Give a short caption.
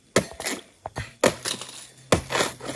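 A large chopping knife slicing through a banana tree trunk (pseudostem) into rounds.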